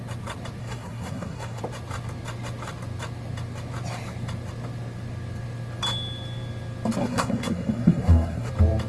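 A steady low hum with fast, even ticking while the field waits, then a short high whistle about six seconds in. About a second later the marching band and front ensemble start playing, with low brass and heavy drum hits near the end.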